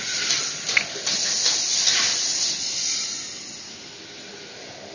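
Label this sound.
handling noise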